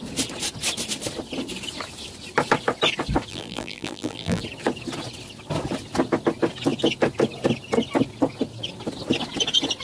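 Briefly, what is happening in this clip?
Kitchen knife chopping onions and tomatoes on a wooden cutting board, in quick runs of sharp knocks, while chickens call.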